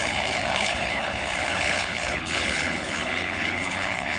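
A pack of motocross bikes racing together, many engines revving at once in a loud, continuous blend of engine noise.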